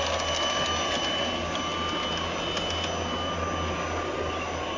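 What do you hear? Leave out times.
Garden-railway model tank locomotive running along the track: a steady electric motor whine with wheels clicking over the rail joints, fading away over the run.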